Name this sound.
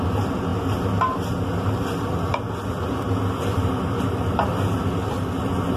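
frying pan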